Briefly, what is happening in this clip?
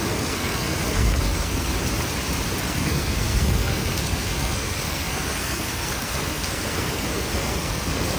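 Steady rain falling through a thunderstorm, with thunder rolling.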